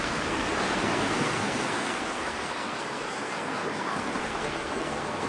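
Outdoor natural ambience: a steady rushing noise with faint, regular high-pitched insect chirps, about three a second.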